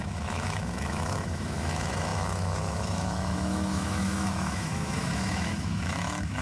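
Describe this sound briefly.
Several full-size pickup trucks' engines revving hard and rising and falling in pitch as they drive around a demolition derby.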